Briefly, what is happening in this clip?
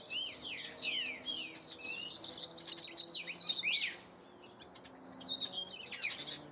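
Caged songbirds chirping and warbling.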